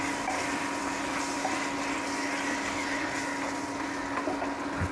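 Meat, onion and spices sizzling as they are stir-fried in a pressure cooker, with a wooden spatula scraping and knocking against the pot a few times. Under it runs a steady electrical hum from the induction cooktop.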